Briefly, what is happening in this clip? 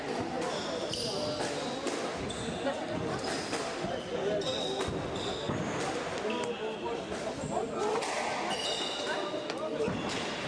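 Squash rally: the ball cracks repeatedly off rackets and the court walls, each hit echoing in the enclosed court, with short shoe squeaks on the wooden floor, over a steady background of voices.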